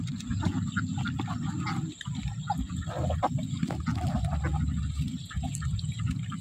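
A large flock of domestic ducks calling, faint: a dense, continuous low chatter with many short quacks scattered through it, and one louder sharp sound near the end.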